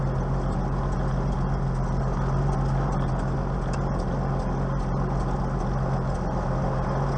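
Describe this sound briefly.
Piston engine of a Velocity canard pusher aircraft running at taxi power, heard from inside the cockpit.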